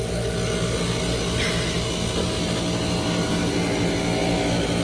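A steady, low mechanical hum of a running motor.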